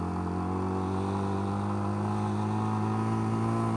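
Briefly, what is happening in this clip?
1985 Honda Rebel 250's air-cooled parallel-twin engine pulling in gear.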